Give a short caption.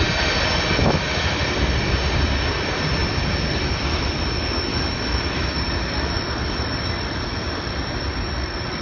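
CSX freight train of empty covered hopper cars rolling past close by, a steady rumble of wheels on rail with some high wheel squeal.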